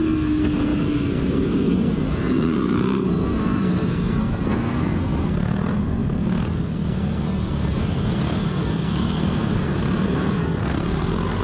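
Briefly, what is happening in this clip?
Supermoto motorcycle engines running on the move over a loud, steady rush. The engine pitch rises and falls a few times as the throttle is worked.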